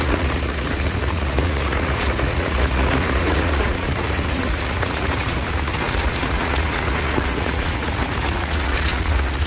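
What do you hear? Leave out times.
Steady rain falling, a constant hiss dotted with many small drop ticks.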